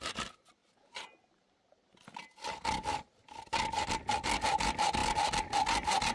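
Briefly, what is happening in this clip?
Hand saw cutting in several bouts of quick back-and-forth strokes, with short pauses between bouts.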